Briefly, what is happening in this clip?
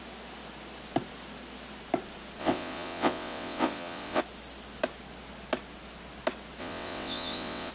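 Rural ambience: crickets chirping in a steady high pulse.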